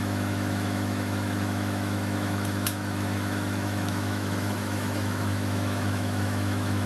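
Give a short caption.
Front-loading washing machine running, its drum turning the wet laundry with a steady low motor hum and a few faint clicks.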